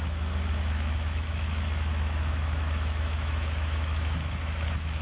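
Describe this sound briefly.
International Harvester 955 tractor's diesel engine running steadily under load while pulling a plough.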